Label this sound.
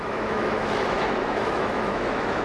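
subway train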